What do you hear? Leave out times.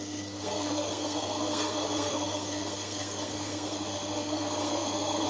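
Tabletop wet grinder running, its stone roller grinding soaked urad dal and sugar into a thick batter in the turning steel drum.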